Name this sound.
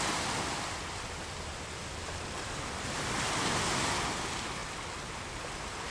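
sea waves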